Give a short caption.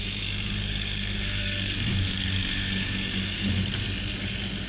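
Kioti CK3510 tractor's three-cylinder diesel engine running steadily as the tractor drives and pushes snow with a 7 ft snow pusher.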